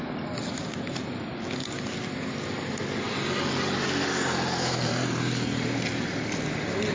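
Motorbike engine idling steadily at the roadside, with another vehicle passing and growing louder to a peak about four and a half seconds in before fading.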